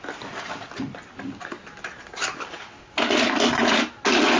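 A cardboard toy-train box is handled quietly, then ripped open: two loud crackling rips of about a second each near the end.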